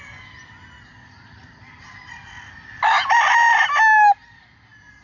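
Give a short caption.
Gamefowl roosters crowing over and over.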